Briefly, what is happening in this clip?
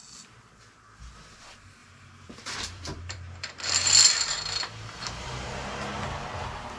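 Metal parts of a Cyclus headset press and a steel headset cup being handled and fitted to a bicycle head tube.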